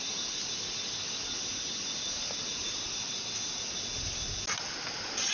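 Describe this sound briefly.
Steady high-pitched buzzing of forest insects.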